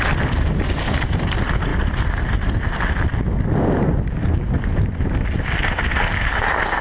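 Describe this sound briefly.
Mountain bike riding fast over a rocky trail and loose gravel: wind buffeting the camera microphone, with the tyres crunching over stones and the bike rattling and knocking over the rough ground.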